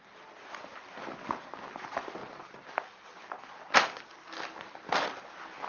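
Chino trousers being handled and turned over, the fabric rustling and rubbing under the hands with scattered small ticks. A sharp crack of fabric about four seconds in is the loudest sound, followed by another strong rustle about a second later.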